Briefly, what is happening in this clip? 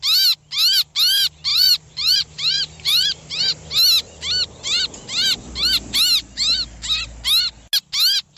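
Looped recording of a baby bird's distress calls.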